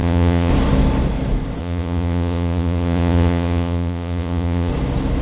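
Motorhome engine running steadily with road noise, heard from inside the cab while it pulls uphill on a mountain road.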